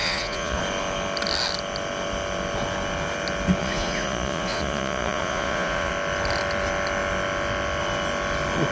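A boat motor running with a steady whining hum, with a few short knocks and rustles over it.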